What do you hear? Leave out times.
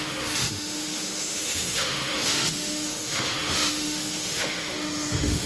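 Portable hot-water carpet extraction machine with a three-stage vacuum, hissing steadily as it sucks through the upholstery hose.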